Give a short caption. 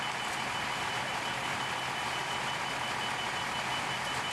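Fire truck diesel engine running steadily.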